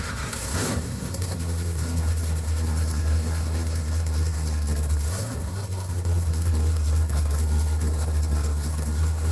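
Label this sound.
car engine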